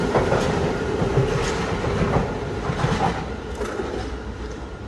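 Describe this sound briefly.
Nankai 7100 series electric train pulling out of the station. The motor whine rises slowly in pitch as it picks up speed, and the wheels click repeatedly over the rail joints as the cars pass.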